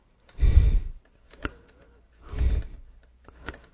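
A person breathing out twice into a close microphone, about half a second in and again near three seconds, with a couple of faint clicks in between.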